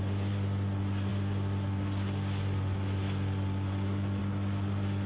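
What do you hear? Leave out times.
Small boat's outboard motor running at a steady speed, an even engine drone.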